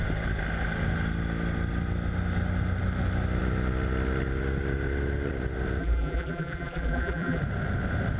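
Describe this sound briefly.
BMW R1200R LC's liquid-cooled boxer twin engine running at road speed, rising in pitch as it accelerates and falling back a few times, over a steady rush of wind.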